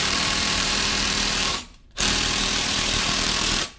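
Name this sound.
impact driver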